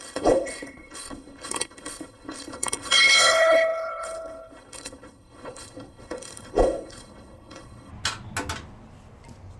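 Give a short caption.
Hand tools working the bolts of a steel saw stand: irregular metal clicks and clinks, with two sharp knocks.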